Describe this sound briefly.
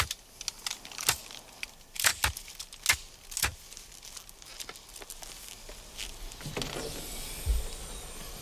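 Soft rustling from handling.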